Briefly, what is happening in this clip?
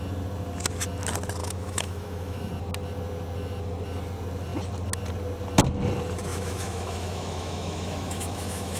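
The car's 360 V8 idling steadily, with scattered clicks and knocks from handling inside the cabin.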